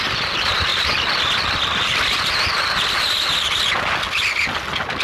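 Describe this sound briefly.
A vehicle driving over a rough dirt back road, with a loud, high-pitched squeal that wavers up and down in pitch and is broken by bumps and knocks.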